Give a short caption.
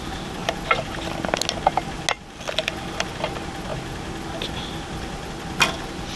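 Handling noise from a camera being repositioned on its mount: scattered small clicks and knocks.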